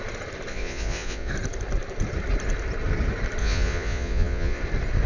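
Motorcycle riding over a rough dirt track, heard as a loud, uneven wind-and-road rumble on the rider's microphone with no clear engine note.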